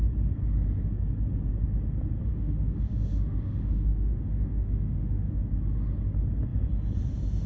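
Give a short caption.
A steady low rumble, with faint short noises from a sleeping beagle that is dreaming scattered through it.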